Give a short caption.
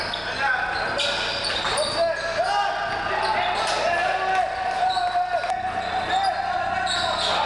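A basketball bouncing on a hardwood gym floor, with voices throughout, in a large sports hall.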